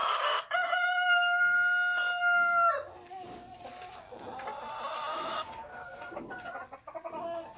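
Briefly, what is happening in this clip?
Light Sussex rooster crowing.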